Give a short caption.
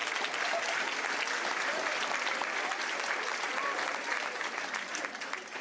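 An audience applauding. The clapping starts suddenly at full strength.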